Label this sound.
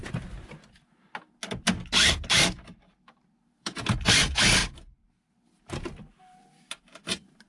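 cordless drill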